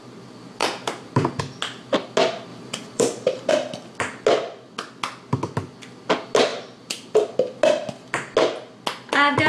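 The cup-game rhythm: hand claps mixed with an upturned plastic cup being tapped, picked up and knocked down on a tabletop, sharp hits about three a second starting about half a second in. A woman starts singing near the end.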